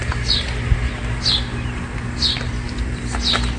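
A bird calling, one short downward-sliding chirp about once a second, over a steady low hum. A single light knock about half a second in.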